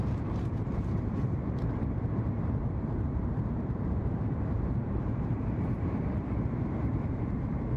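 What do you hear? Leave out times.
Steady interior running noise of an N700 series Shinkansen high-speed train in motion: a low rumble.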